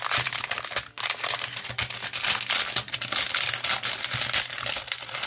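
Clear plastic cellophane sleeve crinkling and crackling steadily as hands handle it and pull it open.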